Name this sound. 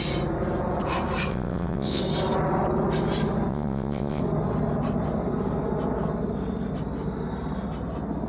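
breathing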